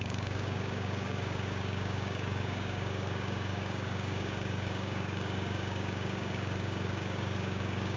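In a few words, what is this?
lawn mower engine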